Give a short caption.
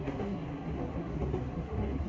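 Meitetsu 6000-series electric train heard from inside the front cab while running along the line. It is a steady rumble of wheels and running gear with a faint whine that shifts in pitch with speed, and scattered clicks from the wheels on the rails.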